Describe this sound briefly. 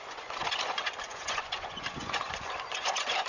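Irregular crunching and crackling of dry grass and dirt under walking feet and the wheels of a small power wheelchair moving along a trail.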